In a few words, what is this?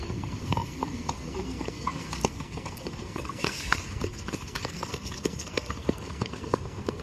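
footsteps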